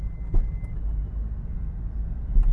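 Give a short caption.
Toyota Alphard's 3.5 L V6 idling, a low steady rumble heard from inside the cabin.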